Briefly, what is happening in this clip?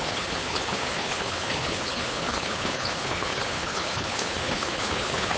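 Steady rain falling on leaves and soil, an even hiss.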